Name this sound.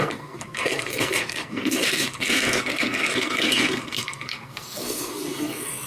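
balls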